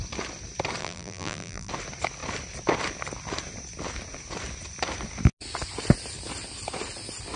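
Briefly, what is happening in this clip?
A hiker's footsteps crunching on a gravel and dirt road at a steady walking pace.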